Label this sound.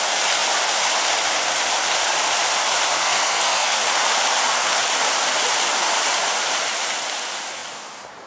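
fountain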